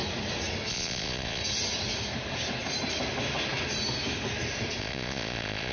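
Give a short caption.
Loaded coal hopper cars of a freight train rolling past: a steady rumble of steel wheels on rail, with frequent sharp clicks and knocks as wheel sets pass.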